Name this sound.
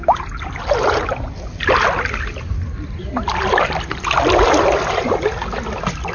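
water splashing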